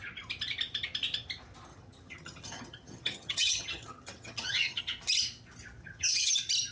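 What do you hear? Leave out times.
Rosy-faced lovebird chirping and giving short, shrill squawks in irregular bouts.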